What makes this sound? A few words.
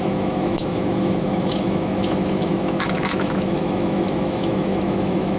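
LEGO bricks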